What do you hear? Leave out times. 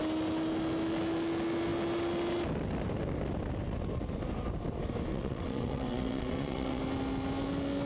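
Onboard sound of a Reynard Inverter race car's motorcycle-derived engine at racing speed, its pitch climbing steadily with short drops at each upshift.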